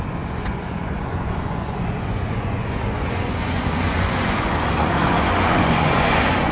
at the Bridge, Traffic Sound
Zoom H2n MS +XY